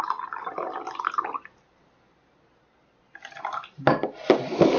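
Tea pouring from a small ceramic teapot into a cup for about a second and a half. After a pause, a few knocks and a clatter near the end as the teapot is set down on the table.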